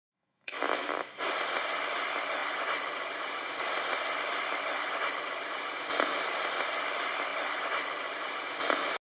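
A loud, steady hiss of crackling static noise that starts suddenly about half a second in, dips briefly, and cuts off abruptly near the end.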